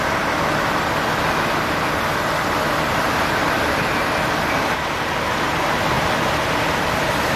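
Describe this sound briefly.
Steady rushing noise of firefighting at work: fire hoses spraying water onto a burned house, with the low rumble of fire apparatus engines running beneath.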